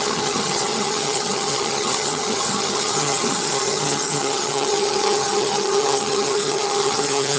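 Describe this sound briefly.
Mirka Deros 550CV random-orbit (DA) sander running steadily while dry-sanding car paint with 1200-grit abrasive: a steady hum with a hiss over it.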